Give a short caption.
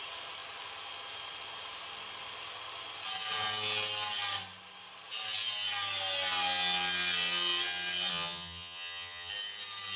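A few light knocks.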